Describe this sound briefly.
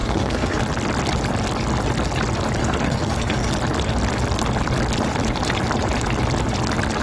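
Chicken cacciatore's tomato sauce simmering in a pan: steady bubbling with many small pops.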